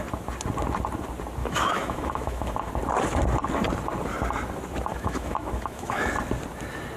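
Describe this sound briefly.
A climber's hands and shoes scraping and tapping on the rock as he climbs back down.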